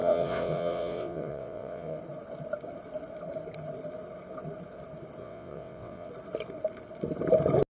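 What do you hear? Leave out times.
Scuba regulator breathing heard underwater.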